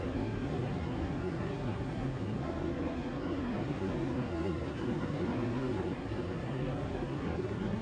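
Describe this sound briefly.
Volvo B7TL double-decker bus running on the move, heard from inside the bus: its six-cylinder diesel rumbles under a steady whine from the engine cooling fan, loud like a hoover.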